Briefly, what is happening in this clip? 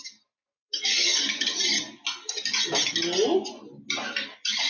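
A stainless-steel mixing bowl clanking and scraping against a stand mixer as it is handled, in short irregular bursts.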